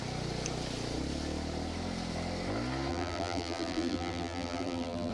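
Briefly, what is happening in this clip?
Motorcycle engine running and revving.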